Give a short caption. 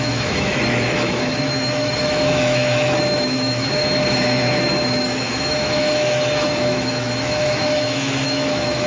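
Upright bagged vacuum cleaner running steadily: an even rush of air with a constant motor whine.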